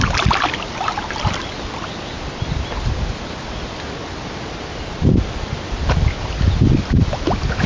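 A dog splashing through shallow pond water as it wades in, then quieter paddling while it swims, with a few more splashes near the end as it reaches the far bank.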